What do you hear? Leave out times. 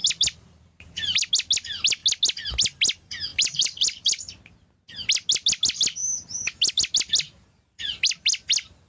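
Ciblek (prinia) singing.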